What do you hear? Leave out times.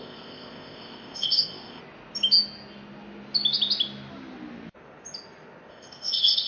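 European goldfinch singing.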